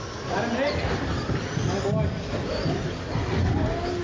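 Radio-controlled stock trucks running around an indoor race track under people talking, with two heavy thumps, about two seconds in and again near the end.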